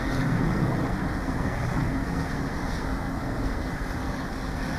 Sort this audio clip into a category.
Soundscapes > Nature